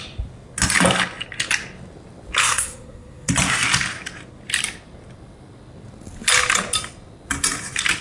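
Cooked mussel shells clattering against a stainless steel skimmer, the pan and a glass bowl as they are scooped out and drained, in a series of short clinking bursts about one a second.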